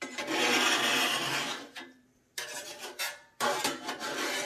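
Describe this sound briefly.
Metal spatula scraping across the steel top of a Blackstone griddle in about a dozen long strokes, each with a thin squeal, pushing off leftover bacon grease and bits after cooking.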